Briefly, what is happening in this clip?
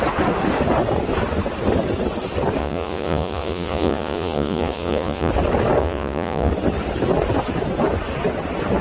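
Strong west-monsoon wind buffeting the microphone on an open boat at sea, a loud, unbroken rough rush mixed with the wash of high waves.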